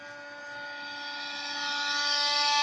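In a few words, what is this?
horn note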